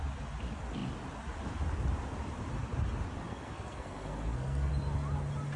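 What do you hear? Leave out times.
City street traffic with wind rumbling on the microphone.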